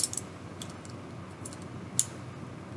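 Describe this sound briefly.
Loose Lego plastic pieces clicking and clattering as hands pick through and handle them.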